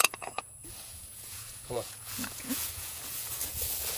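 A quick run of about five sharp clicks in the first second: orange clay pigeons knocking together as they are lifted off a stack.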